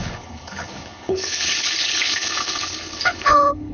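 Food frying in hot oil: a loud sizzling hiss starts suddenly about a second in and cuts off abruptly near the end.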